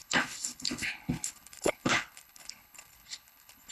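Paper and card being handled and picked apart with a pointed craft tool as the liner is worked off a die-cut piece of double-sided adhesive paper: irregular soft rustles and small clicks, two sharper clicks about a third of a second in and about two seconds in.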